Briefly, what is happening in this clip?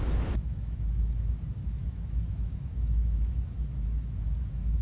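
A steady rushing noise over a deep rumble, with no distinct crackles or pops.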